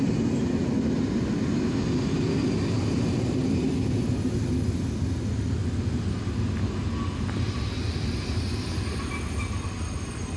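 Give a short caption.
NMBS push-pull passenger train rolling slowly past along the platform.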